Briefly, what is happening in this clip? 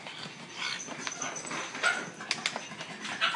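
Pug puppy shifting about inside a nylon tennis racquet bag, rustling and scratching the bag and towel.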